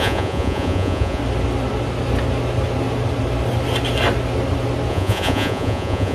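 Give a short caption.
Kitchen knife cutting grape tomatoes into quarters on a bamboo cutting board.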